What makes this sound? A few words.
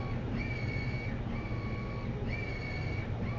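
inkjet printer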